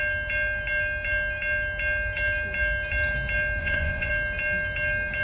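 Railway level crossing warning bells ringing steadily, about three strikes a second, over a low rumble.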